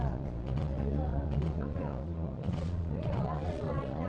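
Several people talking over one another in a room, with short rustling and handling noises over a steady low hum.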